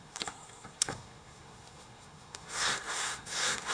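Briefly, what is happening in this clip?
Wooden poles knocking now and then as they are handled against a log teepee frame.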